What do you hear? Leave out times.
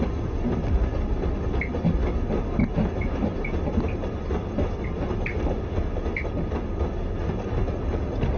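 Passenger train carriage running: a steady rumble and rattle of wheels on the track, with brief high squeaks now and then.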